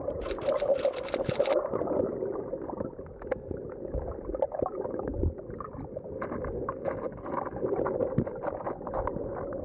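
Muffled underwater sound: a steady murky wash of water noise with many scattered clicks and crackles. There is a quick run of sharp clicks in the first two seconds.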